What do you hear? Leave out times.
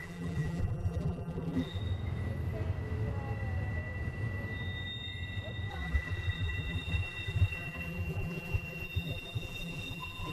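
Steel wheels of a double-stack container train's well cars squealing against the rail as the train rolls through a sharp curve, over a steady low rumble.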